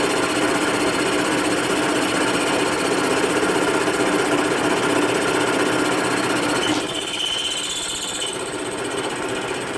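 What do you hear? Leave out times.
A few light clicks and taps.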